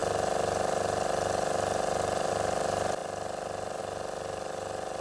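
Electric vacuum pump running, pumping the air out of a glass bell jar: a steady mechanical hum with a fast, even pulsing. It becomes quieter about three seconds in and cuts off suddenly at the end.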